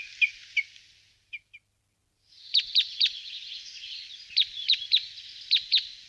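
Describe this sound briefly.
Small songbirds chirping: quick series of short, high chirps in four stretches with short silent gaps between them. In the last stretch the notes each slide quickly downward.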